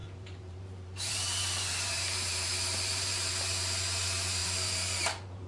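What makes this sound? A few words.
power drill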